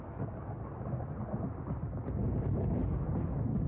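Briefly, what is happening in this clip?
Thunderstorm recording.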